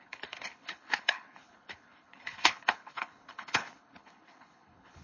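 Irregular sharp clicks and snaps of a DVD box set's packaging being handled and taken off.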